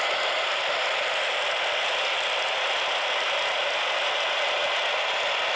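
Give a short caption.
Steady static hiss from the small speaker of a Midland emergency weather radio tuned to 1280 on the AM band, with no station coming through.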